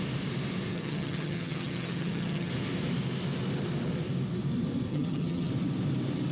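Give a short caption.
Gas-turbine engine of a modified pulling tractor running under full load, with a loud high whine that climbs slowly in pitch and holds over heavy engine noise.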